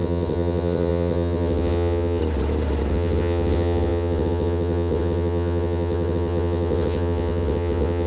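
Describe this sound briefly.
Micro sprint car's 600cc motorcycle engine running steadily at low speed.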